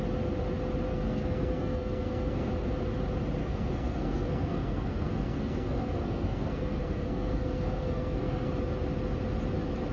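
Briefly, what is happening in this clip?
Steady airliner cabin noise at cruise: a constant low rush of jet engines and airflow, with a droning hum held at one pitch throughout.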